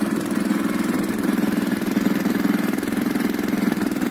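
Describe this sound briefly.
Hecht 7100 tiller's 5.5 hp single-cylinder four-stroke engine running steadily just after a cold start.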